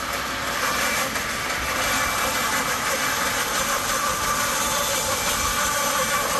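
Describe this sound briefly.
Vintage 1938 vertical band sawmill running, its blade ripping lengthwise through a log as the carriage feeds it.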